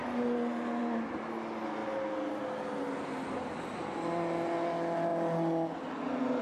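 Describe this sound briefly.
Several cars driven hard on a race circuit, passing one after another and often overlapping, each engine revving up and down as it goes through the gears.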